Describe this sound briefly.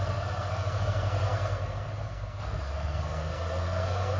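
Heavy diesel engine of working machinery running.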